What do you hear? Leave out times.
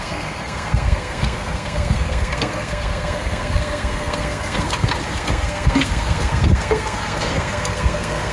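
Diesel engine of heavy earthmoving machinery running steadily, with scattered knocks and clanks.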